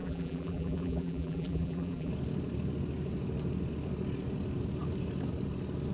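A boat engine running steadily out of sight on the river, a low rumble.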